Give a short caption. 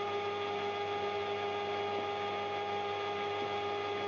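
Angle grinder with a thin cut-off disc cutting through a block of aluminium, its pitch wavering under load.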